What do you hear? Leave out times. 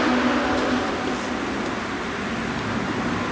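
Metrolink diesel commuter train approaching.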